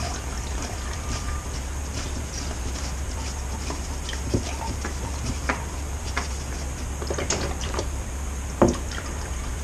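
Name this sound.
oil filter wrench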